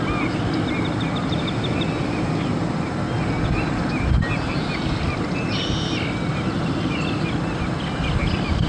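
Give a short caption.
Wetland bird ambience: a steady background of many small bird chirps and calls.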